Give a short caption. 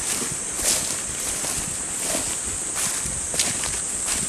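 Cicadas droning steadily at a high pitch.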